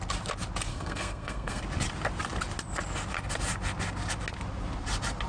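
Stiff clear-plastic sleeve of a sun-visor ID holder crinkling and crackling in many small irregular clicks as a registration card is worked into its tight back pocket.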